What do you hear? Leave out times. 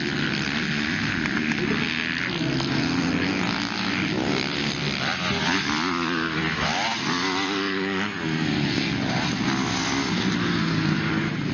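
Motocross dirt bikes racing on a dirt track, their engines revving up and down without a break, with the pitch climbing and dropping as bikes accelerate and shift.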